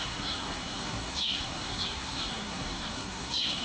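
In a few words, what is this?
robin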